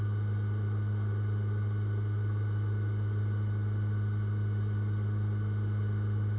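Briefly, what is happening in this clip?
Ferrari 488 GT3's twin-turbo V8 running at a steady, low engine speed, heard from inside the cockpit.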